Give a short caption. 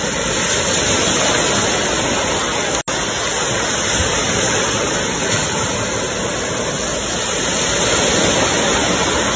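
Ocean surf washing onto the shore.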